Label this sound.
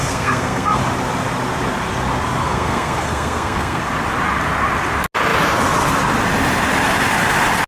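street traffic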